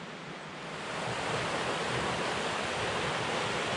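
Steady rushing of a small rocky creek, coming in louder about a second in after a fainter even hiss.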